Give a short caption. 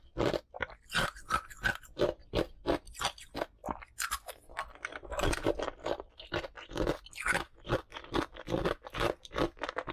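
Ice being bitten and crunched close to the microphone.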